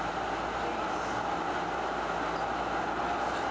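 Nippon Sharyo light-rail train running through a subway tunnel, heard from inside the car: a steady, loud rolling rumble of wheels on rail and motors, with a few faint high squeaks near the end.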